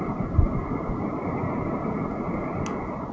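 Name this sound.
blowing breath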